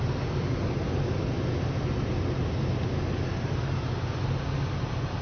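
Steady low mechanical hum with an even rush of air, typical of running HVAC equipment heard close to the ductwork.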